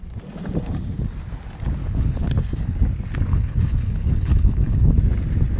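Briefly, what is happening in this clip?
Mountain bike riding over a rough dirt singletrack, heard through an action camera.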